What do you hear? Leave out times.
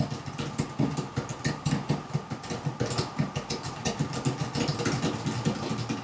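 Latex rubber trousers squeaking and rustling as hands rub over them and the wearer shifts on an office chair.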